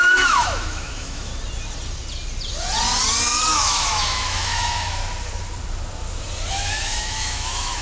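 FPV racing quadcopter's brushless motors (Kingkong 2205 2350KV) spinning DAL four-blade props, a whine that rises and falls in pitch with throttle as it flies. There are three swells: one at the start, a longer one about two and a half to three and a half seconds in, and a rise near the end.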